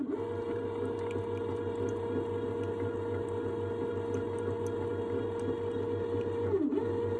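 Midea HM20Q1-TSZ bread maker's kneading motor running steadily as the paddle works the dough, a loud, even hum. Twice, just after the start and again about six and a half seconds in, the pitch sags briefly and then picks back up.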